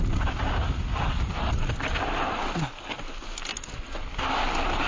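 Mountain bike on rough trail: tyres and frame clattering over rocks and roots with irregular knocks over a low rumble, easing off briefly about halfway through.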